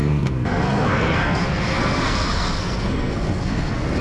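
Stark Varg electric motocross bike being ridden: a steady low hum stops about half a second in, then a continuous rush of riding noise and wind over the camera microphone.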